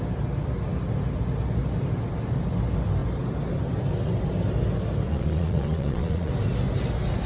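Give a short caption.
Automatic tunnel car wash heard from inside the car: a steady low drone of the wash machinery and spinning cloth brushes.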